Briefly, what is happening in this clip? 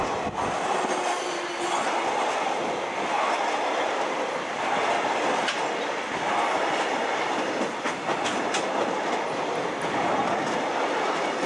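Container flatcars of a JR Freight train rolling past close by: a loud, steady rumble of wheels on rail, with repeated clickety-clack knocks as the wheels cross rail joints.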